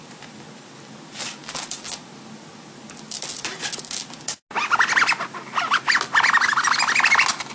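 Conure chattering in a quick run of short chirping notes from about four and a half seconds in. Before that there is light scratching and rustling.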